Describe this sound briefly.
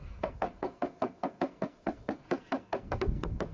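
Large kitchen knife chopping boiled quail eggs on a wooden cutting board. First come a few separate cuts.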